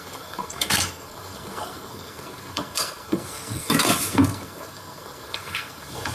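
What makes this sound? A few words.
kitchen tap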